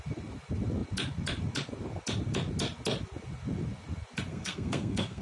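Hammer tapping a small steel punch into a thin jigsaw-cut wooden cutout resting on a wooden block. About a dozen sharp taps come in three short runs of three or four, about three a second, over a steady low rumble.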